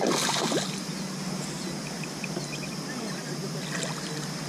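A hooked bass splashing at the water's surface in one short burst near the start, then quieter water sounds.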